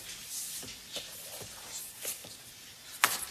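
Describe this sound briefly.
Paper and a book being handled.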